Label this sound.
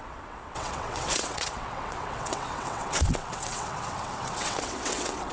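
footsteps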